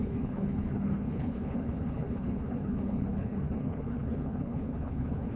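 Scania XT 560 Super truck's 13-litre six-cylinder diesel running steadily at low revs, heard from inside the cab as the truck creeps forward in maneuvering mode.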